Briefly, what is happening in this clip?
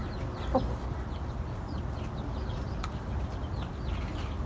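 Barred Rock and red hens dust bathing in sand, making soft occasional clucks, with faint short high chirps now and then.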